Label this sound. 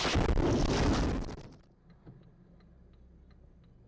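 turn signal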